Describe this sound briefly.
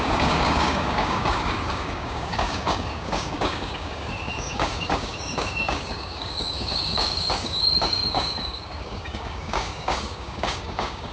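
Express passenger train coaches rolling past close by.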